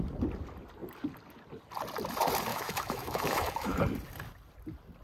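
A hooked fish splashing and thrashing at the surface beside the boat, starting about one and a half seconds in and lasting a couple of seconds, with lighter water sloshing before it.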